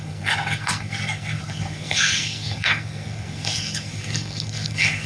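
Handling noise: a few sharp clicks and soft scrapes and rustles as a plastic external hard drive is handled and set aside, over a faint steady low hum.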